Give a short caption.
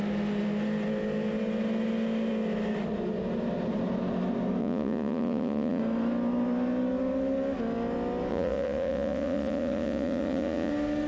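Onboard sound of a Honda CBR650R's inline-four engine at race pace, with wind rush on the camera mic.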